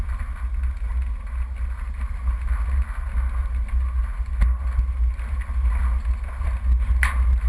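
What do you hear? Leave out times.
Off-road 4x4 driving slowly over a rough dirt track, a deep steady rumble of engine and running gear with vibration picked up by the mounted camera.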